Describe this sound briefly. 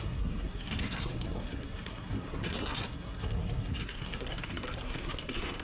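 Wind buffeting the microphone of a camera riding on a moving bicycle, over a steady rumble of tyres on the road, with a dozen or so short louder rushes of noise along the way.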